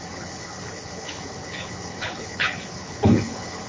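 Handling noises as a worker picks up a roll of stretch-wrap film: a few light scuffs, then one loud, dull knock a little past two and a half seconds in.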